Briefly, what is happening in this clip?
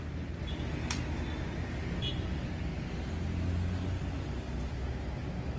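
Steady low rumble of road traffic.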